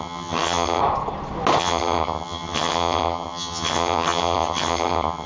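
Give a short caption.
Glock 17 9mm pistol shots echoing in an indoor range.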